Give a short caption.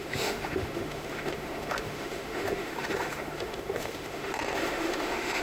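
Lake water lapping and splashing against moored boats.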